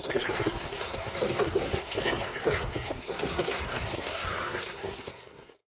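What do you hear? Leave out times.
Water splashing and lapping from paddle strokes on a sea kayak, with wind buffeting the microphone.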